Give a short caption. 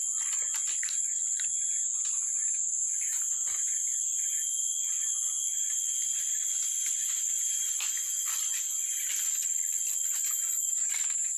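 Steady, high-pitched drone of insects shrilling outdoors, with scattered faint clicks and ticks over it.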